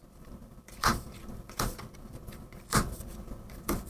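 Four short, sharp snaps of Magic: The Gathering cards being handled and laid down one by one while they are sorted into piles.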